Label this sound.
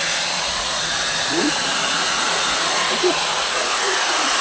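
pet dryer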